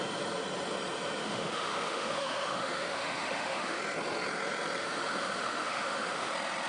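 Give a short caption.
Handheld gas torch burning steadily as it chars the inner edge of a walnut slab.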